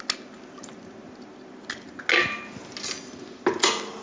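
Stand mixer with a glass bowl and wire whisk being set up: small clicks, a loud clink with a short ring about halfway through, and two sharp clacks near the end as the mixer head is lowered. The motor starts running right at the end, to whip eggs until foamy.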